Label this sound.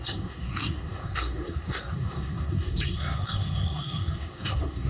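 chewing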